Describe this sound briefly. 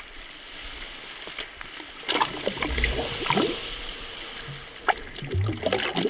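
Water splashing as a smallmouth bass is let go at the surface beside a kayak.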